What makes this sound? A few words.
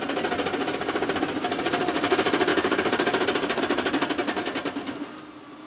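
construction machine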